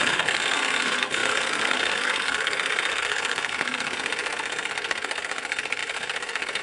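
Pneumatic impact wrench hammering continuously on a gear puller's forcing screw, trying to press off a part that is stuck fast on a tapered shaft. The rapid hammering holds steady, then cuts off abruptly near the end.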